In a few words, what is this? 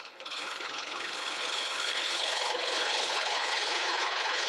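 power tool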